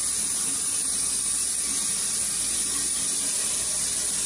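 Kitchen tap running into a metal measuring cup at the sink: a steady hiss of water.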